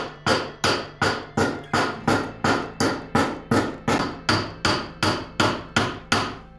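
Ball-peen hammer striking a flat metal spoon blank set in the hollow of a small metal swage block held in a vise, dishing out the spoon's bowl. Steady blows about two a second, each with a short metallic ring, stopping near the end.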